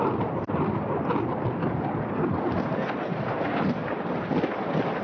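Continuous rumble of artillery shelling, dense with many small crackling reports and no let-up.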